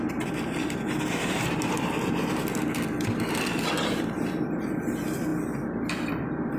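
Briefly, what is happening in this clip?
A cardboard takeout box being opened and its paper liner handled.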